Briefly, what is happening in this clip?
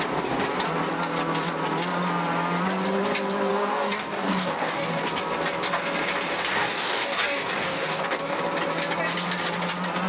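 Rally car engine heard from inside the cabin, revs rising and falling as the driver shifts and lifts, with many sharp clicks of gravel and stones striking the car from the loose dirt road.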